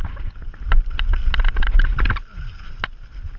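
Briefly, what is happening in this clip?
Mountain bike descending a rough dirt and gravel trail, recorded on a bike-mounted action camera: heavy wind rumble on the microphone under frequent sharp clicks and rattles of the bike and tyres over rocks and ruts.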